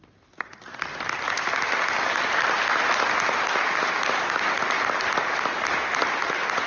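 Audience applause: after about a second of quiet, clapping starts and quickly builds into steady applause from many people.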